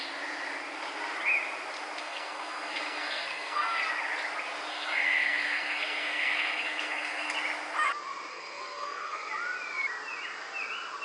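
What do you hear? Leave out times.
Several songbirds singing. The first notes are busy and overlapping. They give way to a run of about seven clear slurred notes.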